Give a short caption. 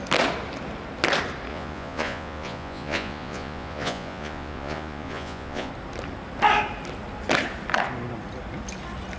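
A rifle-armed honour guard's drill on stone paving.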